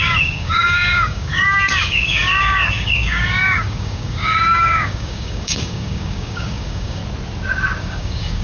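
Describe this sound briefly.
A crow cawing.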